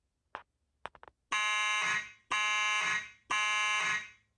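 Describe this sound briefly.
Simplex 2901-9833 fire alarm horn sounding in a temporal-three pattern.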